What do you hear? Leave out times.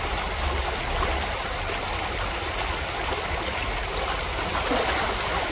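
Shallow gravel-bed creek flowing and babbling steadily over stones.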